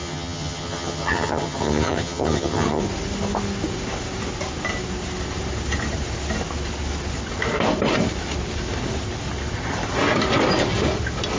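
Metal scraping and clinking in three short bouts as case-hardening compound is scooped and spread over a hot steel slab, the compound sizzling on the hot metal. The sharpest clink comes about two thirds of the way through.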